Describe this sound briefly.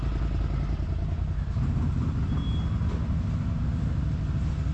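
Quad and side-by-side engines idling steadily close by.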